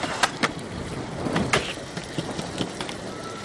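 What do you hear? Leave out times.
BMX bike riding on concrete: tyres rolling, with a run of sharp clacks and knocks from the bike hitting the ground.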